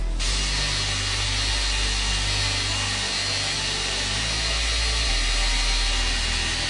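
Belt grinder driven by an electric motor, with the edge of a flat metal plate held against the running abrasive belt: a loud, steady grinding hiss over a low motor hum. It starts abruptly about half a second in and cuts off just before the end.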